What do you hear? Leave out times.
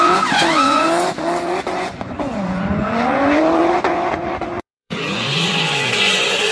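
Turbocharged BMW E30's S54 straight-six engine in a string of short clips, revving up and down through gear changes.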